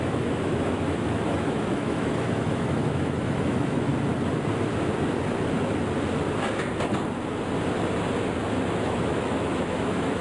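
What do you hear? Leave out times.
Landing catamaran under way: a steady, loud rumble and rush from its engines and water, heard from the vehicle deck.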